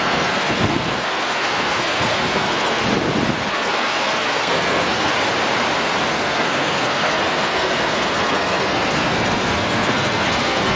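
Waterfall pouring into a pool: a loud, steady rush of falling water.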